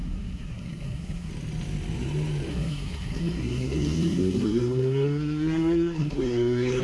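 A motor vehicle's engine idling, then pulling away with its pitch rising, dropping at a gear change about five and a half seconds in and rising again.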